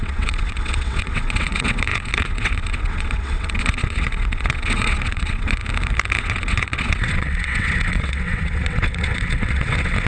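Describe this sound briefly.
Iceboat sailing fast over the ice, heard from a camera mounted on its hull: a steady rushing rumble of wind on the microphone and the runners on the ice.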